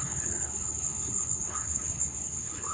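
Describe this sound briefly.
Chickens calling.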